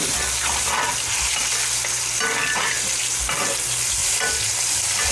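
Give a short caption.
Ribeye steaks sizzling hard in butter and fat in a cast iron pan, the fat edge held against the hot iron to render.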